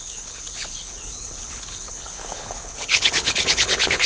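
Wooden hand fire drill spun between the palms into a hearth board: wood rubbing on wood. From about two and a half seconds in it becomes a fast, even scratching, roughly ten strokes a second, and grows louder.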